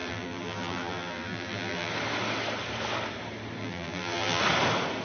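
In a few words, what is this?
ocean waves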